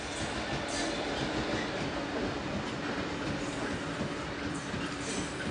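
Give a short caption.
Class 66 diesel-hauled freight train running past close by.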